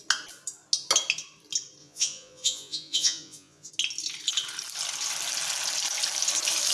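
Sharp clinks of a perforated steel skimmer while masala-coated nethili anchovies are scooped up, then, about four seconds in, a steady loud sizzle as the fish drop into hot oil in the kadai and begin deep-frying.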